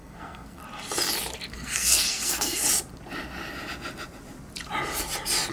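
Close-miked eating sounds of someone biting and chewing tender braised beef short rib meat off the bone: three short bursts of mouth noise, about a second each, with quieter stretches between.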